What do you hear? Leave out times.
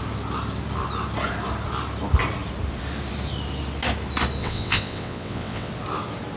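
Metal crutches knocking a few times on a tiled floor as a man pushes up from a wheelchair and takes slow steps, the knocks sharp and irregularly spaced.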